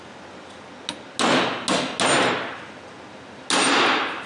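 Ball-peen hammer striking a steel pin punch to drive out the hinge pin of a breaker bar's flex head: a light tap, then three hard blows in quick succession and a fourth about a second and a half later, each with a metallic ring after it.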